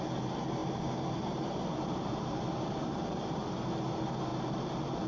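Two Bernzomatic TS4000 gas torches firing into a small melting kiln, a steady, even rushing noise of burning gas as the kiln warms up.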